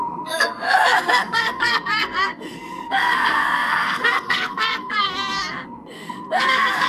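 A single voice breaks into fast, repeated laugh-like bursts, with long drawn-out cries about three seconds in and again near the end, and a very fast quavering run between them.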